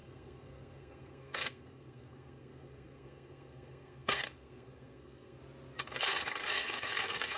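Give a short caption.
Wire-feed (MIG-style) welder arcing on the car's underbody sheet metal.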